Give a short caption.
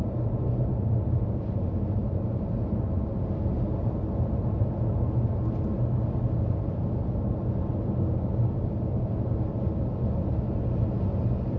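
Steady road and tyre noise of a car cruising on an interstate highway.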